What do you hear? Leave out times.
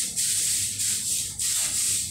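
Fingers peeling the skin off a sweet potato.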